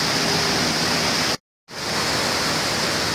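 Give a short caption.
Steady rush of swollen, muddy river rapids, water churning white over rocks.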